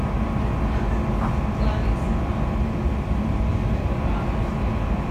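London Overground Class 710 electric train running at speed, heard from inside the carriage: a steady low rumble of wheels on track, with faint steady tones above it.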